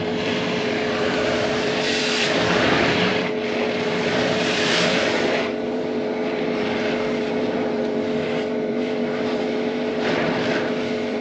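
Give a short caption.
Kärcher electric pressure washer running with a snow foam lance.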